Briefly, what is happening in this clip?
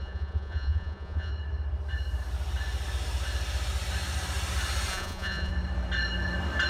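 MBTA commuter train passing close at a station: the deep rumble of its MPI HSP46 diesel locomotive grows loud as it goes by.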